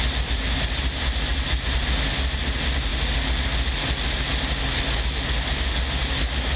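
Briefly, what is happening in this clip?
Helicopter in steady cruising flight heard from a camera mounted on its outside: a continuous low rotor and engine drone mixed with a hiss of wind rushing over the microphone.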